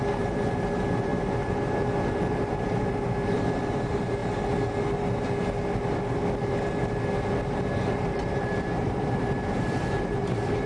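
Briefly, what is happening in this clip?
New Holland TR95 combine running steadily under load while cutting and threshing wheat: a constant engine and machinery drone with a steady high whine over it.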